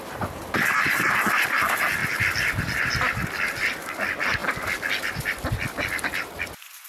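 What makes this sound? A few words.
duck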